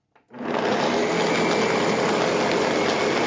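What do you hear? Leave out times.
Two short knocks.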